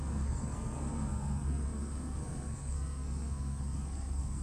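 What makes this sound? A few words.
cat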